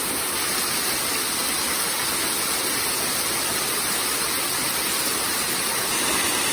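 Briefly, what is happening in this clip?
Mountain stream running over rocks and small cascades: a steady, even rush of water.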